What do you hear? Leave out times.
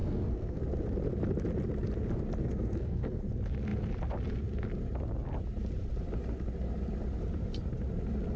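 Steady wind buffeting on the microphone of a moving e-bike, a continuous low rumble, with scattered small clicks and knocks.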